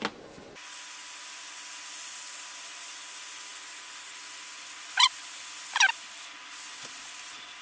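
A steady hiss that starts and stops abruptly, with two short sharp chirps about five and six seconds in and a couple of clicks at the very start.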